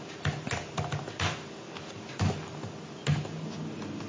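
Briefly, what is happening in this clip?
Typing on a computer keyboard: irregular keystroke clicks with short pauses between them.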